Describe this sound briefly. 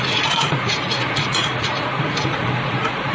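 Roasted split chickpeas (pottukadalai) tossed by hand into a steel pan with a little hot oil.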